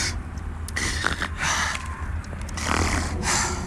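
A man breathing hard in heavy, ragged gasps, about one a second, over a low steady hum.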